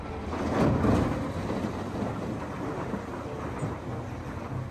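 Heavy diesel machinery running steadily while a loader tips a bucketful of loose earth into a dump truck's steel bed. The load pours in with a rushing rumble that surges about half a second in and again near the end.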